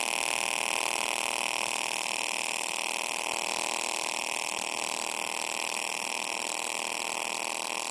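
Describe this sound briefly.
AC TIG welding arc on aluminium from an HTP Independence 210, square-wave output with the balance set to 65% electrode negative: a steady buzz with a hiss.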